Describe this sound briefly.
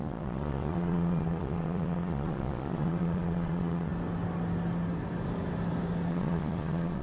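Steady mechanical hum and rumble of a high-speed train standing at the station platform, with a constant low drone throughout.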